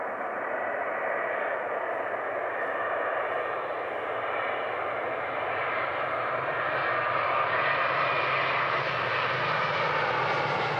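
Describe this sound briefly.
Airbus A350-900 jet airliner's Rolls-Royce Trent XWB engines on landing approach.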